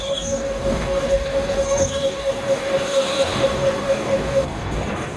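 Vintage tramcar running on street rails, heard from inside the cab: a steady rumble with a single-pitched whine that stops about four and a half seconds in, and a few brief high wheel squeals.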